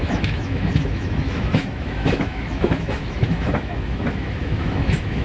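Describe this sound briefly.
Moving passenger train heard from aboard a coach: a steady rolling rumble with irregular clatter and clicks of the wheels over the rails.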